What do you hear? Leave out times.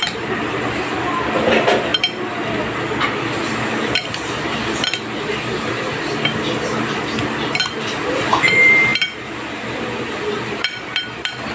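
Metal spoon clinking and scraping against a ceramic plate as dressed cucumber slices are tossed, in many irregular sharp clinks.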